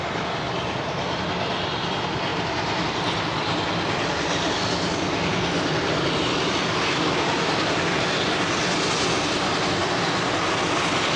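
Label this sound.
steam locomotive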